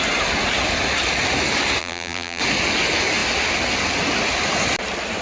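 Small waves washing onto a shallow sandy beach: a steady hiss of surf, dropping slightly about four and a half seconds in.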